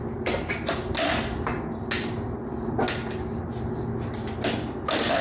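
Irregular clicks and knocks of a bike's threadless stem being worked off the fork steerer tube and handled, two of them louder, about a second in and near the end, over a steady low hum.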